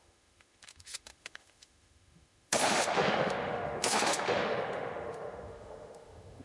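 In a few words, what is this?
shotgun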